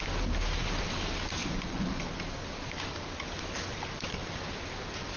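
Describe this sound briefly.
Soft rustling of fabric and scattered light clicks and taps as a kitten scuffles with a person's hand and trouser leg, clawing and kicking.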